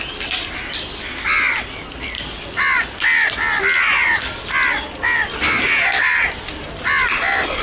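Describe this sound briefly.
A flock of house crows cawing, many short calls overlapping and repeating.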